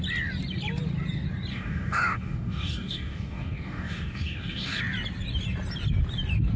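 Birds calling: crows cawing among many short chirps and tweets, with two dull low thumps near the end.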